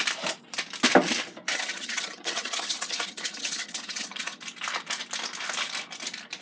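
Plastic zip-top bag and a package of breading mix crinkling and rustling as the mix is shaken and poured into the bag, with one sharp knock about half a second in.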